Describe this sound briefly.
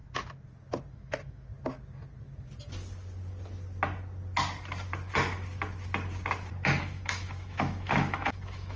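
Small brush scrubbing caked dust off a keyboard speaker's cone and surround, many quick rubbing strokes. Later come sharper clicks and taps of metal tools, tweezers and a screwdriver, against the speaker and the plastic case.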